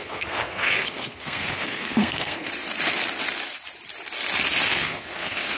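Rustling and crackling of dry fallen leaves and undergrowth as someone steps through the forest floor, brushing past plants, a little louder about four and a half seconds in.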